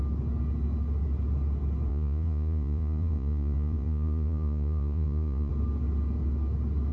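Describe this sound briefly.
Cabin noise inside a Bombardier CRJ-900 regional jet on final approach with flaps extended: a steady, loud low rumble of airflow and engines, with a few steady whining tones from the turbofans.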